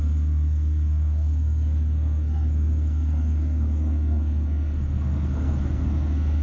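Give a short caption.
A party boat's engines running with a steady low drone, heard inside the passenger cabin.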